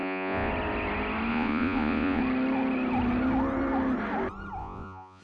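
City traffic noise with an emergency-vehicle siren that sweeps rapidly up and down in pitch from about one and a half seconds in, dying away shortly before the end.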